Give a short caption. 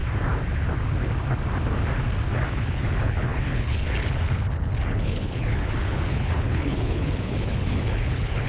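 Wind buffeting the microphone of a sport motorcycle riding at road speed: a loud, steady rumble, with the bike's engine running beneath it.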